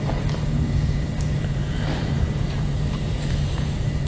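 Room tone: a steady low hum with faint background hiss.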